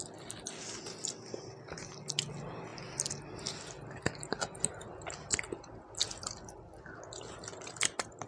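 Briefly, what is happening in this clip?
Close-miked chewing of rice and mutton curry, with frequent wet mouth smacks and lip clicks.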